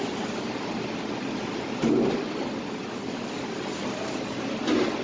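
Steady hum of a commercial kitchen's ventilation, broken by two short thumps: one about two seconds in, the louder, and another near the end.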